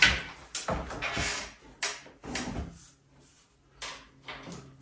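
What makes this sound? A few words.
cabinet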